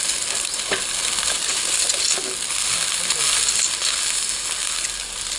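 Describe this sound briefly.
Chicken-and-leek yakitori skewers sizzling over a charcoal grill: a steady hiss with scattered sharp pops.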